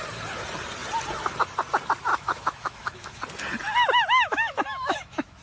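Animal calls over a steady low outdoor rumble. First comes a quick run of short high calls, about five a second, then several rising-and-falling cries. The sound cuts off suddenly near the end.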